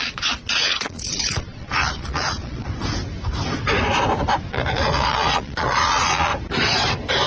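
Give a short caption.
Stickers being peeled from their backing sheet and rubbed down onto paper with a pen-like sticker tool: a steady string of short scratchy scrapes and crackles.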